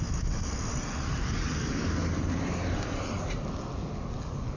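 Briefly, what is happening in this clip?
A vehicle passing by.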